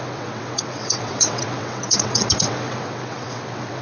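Computer keyboard keys and mouse buttons clicking lightly: a few scattered clicks, then a quick run of them about two seconds in, as numbers are typed into a program's fields. A faint steady electrical hum runs underneath.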